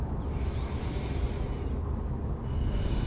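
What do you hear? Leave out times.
Library ambience soundscape: a steady low rumble with a few faint clicks early on.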